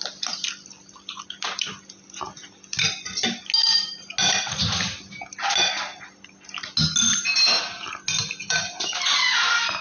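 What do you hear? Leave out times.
Metal spoon scraping and clinking against a ceramic plate while scooping up rice and soup, in short irregular strokes.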